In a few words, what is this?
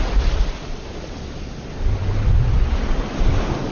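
ocean surf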